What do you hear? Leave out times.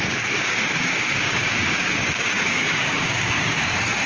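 Steady rush of a creek's flowing water.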